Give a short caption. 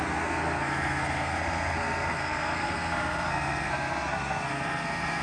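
Heavy bulldozer's diesel engine running steadily with a deep drone.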